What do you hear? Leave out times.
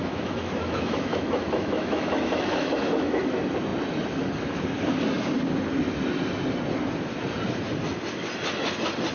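Double-stack intermodal train's well cars rolling past close by: a loud, steady rumble of steel wheels on rail.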